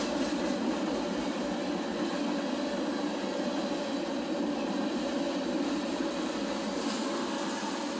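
Tank cars of a CSX freight train rolling past at speed: a steady, loud rumble of steel wheels on the rails.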